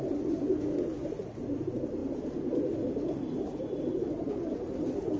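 Domestic pigeons cooing, several coos overlapping without a break.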